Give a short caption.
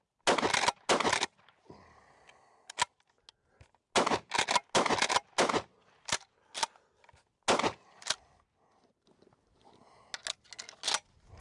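Twelve-gauge shells being handled and pushed one by one into the tube magazine of a Rock Island All Gen 12 pump shotgun: several rapid bursts of metallic clicks and clacks with short pauses between them.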